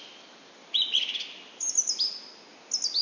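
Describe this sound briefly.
Small birds chirping and singing.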